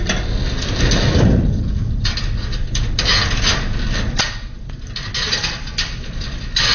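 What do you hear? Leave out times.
Scattered knocks, taps and clicks of repair work on a large door.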